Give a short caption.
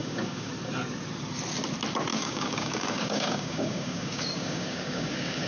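Jeep Wrangler crawling down a rocky off-road track, its engine running low and steady.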